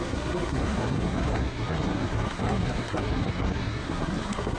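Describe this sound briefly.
Wind buffeting the camera microphone on a moving motorcycle, over the steady running of a Honda CD125T's small parallel-twin engine.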